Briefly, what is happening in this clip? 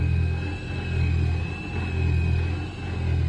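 CNC1310 desktop router milling a steel plate.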